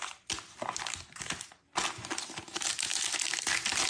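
Foil wrapper of a 2022 Zenith football card pack crinkling and tearing as it is ripped open by hand: scattered crinkles and clicks at first, then dense crackling from about halfway through, loudest near the end.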